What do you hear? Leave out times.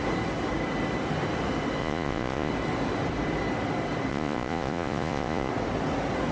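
Steady running din of a PE extrusion coating production line: constant machinery noise with a few high steady whining tones.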